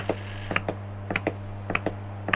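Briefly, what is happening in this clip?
Half-assembled hybrid stepper motor stepping forward one full step at a time.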